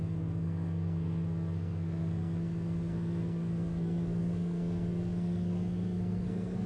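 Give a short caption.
Bass boat's outboard motor throttling up as the boat pulls away.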